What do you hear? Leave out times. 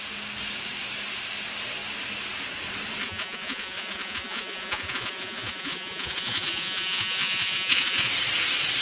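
N-gauge model trains running on the track: a steady high-pitched whirring hiss from the motors and wheels.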